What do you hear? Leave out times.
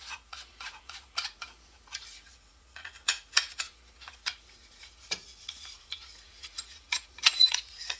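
Workbench handling: a plastic tub lid taken off, a wet water stone lifted from its soaking tub and set onto a wooden stand.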